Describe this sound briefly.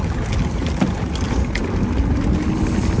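Bicycle ridden over a dirt path and onto a paving-stone car park: a steady low rumble of tyres with scattered clicks and rattles.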